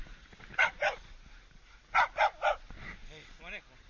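Hunting hounds giving short, sharp yips: two about a second in, then three quick ones just after two seconds, followed by a whine that rises and falls near the end.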